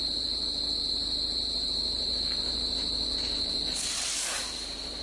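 Small Standard Fireworks sky rocket launching: a sudden, loud whooshing hiss about four seconds in, fading within about half a second. Crickets chirp as a steady high-pitched drone throughout.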